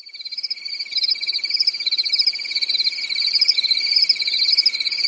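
Night chorus of crickets and frogs: a steady high trill with rapid chirping above it, fading in over the first second.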